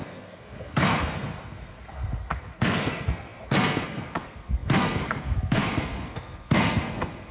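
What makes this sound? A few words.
fireworks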